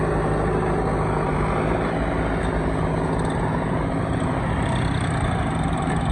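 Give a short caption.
Diesel engines of a JCB 3DX backhoe loader and a John Deere tractor running steadily together.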